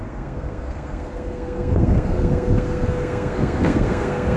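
Wind buffeting a phone's microphone, a dense low rumble with a steady faint hum beneath; it grows louder about one and a half seconds in and cuts off abruptly just before the end.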